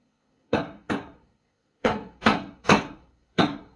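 Goldsmith's hammer striking metal on a small anvil block: about six sharp blows in uneven groups, each ringing briefly.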